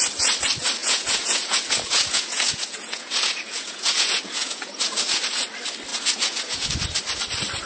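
Dry fallen leaves rustling and crackling as they are raked and gathered up by hand, in a quick run of small crackles.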